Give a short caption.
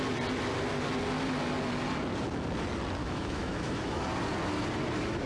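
Dirt late model race car's V8 engine running loud and steady, heard from inside the cockpit, its pitch wavering up and down a little with the throttle and no big revs.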